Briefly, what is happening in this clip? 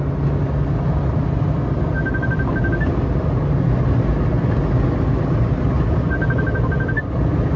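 Car interior noise at speed: a steady low engine and road rumble.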